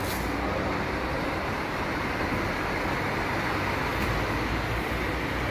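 Diesel coach engine running with a steady, low, even hum. There is a brief faint high hiss just under half a second in.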